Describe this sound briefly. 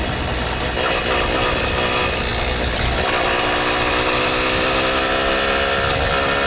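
Small two-stroke motorized-bicycle engine running under way, its pitch climbing and easing as the bike speeds up and cruises.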